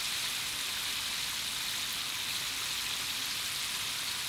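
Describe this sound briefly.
Battered chicken pieces deep-frying in hot oil in an enamel pot.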